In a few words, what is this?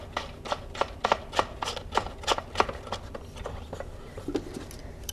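nut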